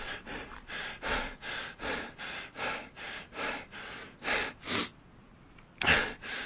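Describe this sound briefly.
A person breathing hard while running.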